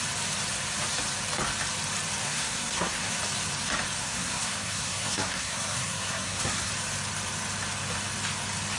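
Paneer and pea curry sizzling in a nonstick frying pan while a plastic spatula stirs it, scraping against the pan about six times. A steady low hum runs underneath.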